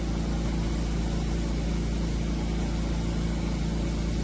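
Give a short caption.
Automatic sanding machine for bits running.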